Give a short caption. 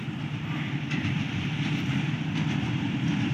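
Pakistan Railways HBU-20 diesel locomotive hauling a passenger train as it approaches. Its engine is a steady low rumble that grows slowly louder.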